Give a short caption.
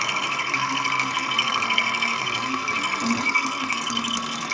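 Small model Stirling engine running fast, its flywheel, crank and piston making a steady, light, fast mechanical whir and clatter.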